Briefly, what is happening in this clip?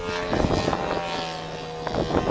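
Engine of a radio-controlled model Christen Eagle biplane running in flight, its propeller note shifting up and down in pitch as the plane manoeuvres.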